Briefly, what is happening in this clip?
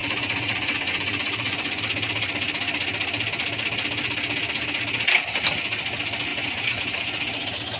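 Tractor diesel engine running steadily, turning a PTO shaft that drives a pulley-driven generator on a stand.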